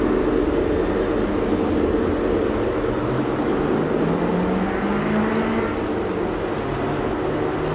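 G-scale model diesel locomotives and freight cars rolling along the track, a steady rumble that slowly eases, with a low tone that rises in pitch around the middle and then holds.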